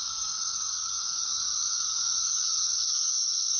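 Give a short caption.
Chorus of thousands of 17-year periodical cicadas singing together: a steady, eerie drone made of a high hissing whine over a lower, steadier tone.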